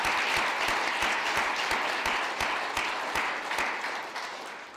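Small audience applauding, with a few sharp individual claps close to the microphone standing out; the applause fades away near the end.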